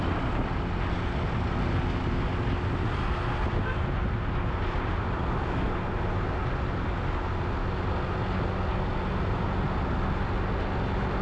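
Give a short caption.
Motorcycle riding through city traffic: steady engine and road noise, heavy in the low end, that hardly varies throughout.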